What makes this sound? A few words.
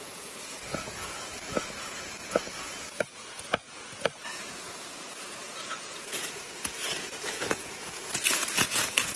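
aluminium foil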